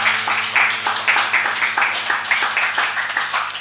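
A small audience clapping at the end of a piece, the applause thinning out toward the end. Underneath, the keyboard's last chord sustains and fades away near the end.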